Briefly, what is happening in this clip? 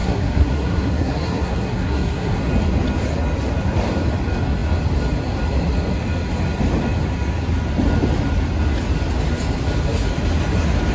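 Freight train of autorack cars rolling past: a continuous rumble of steel wheels on rail, with a faint thin steady high tone over it.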